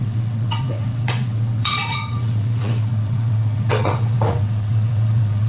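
Metal cookware knocking and clanking as a pan of masoor dal is tipped out into a wok, with a louder ringing clatter of pan against pan about two seconds in.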